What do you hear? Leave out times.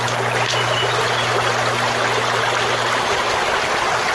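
Mountain stream running steadily.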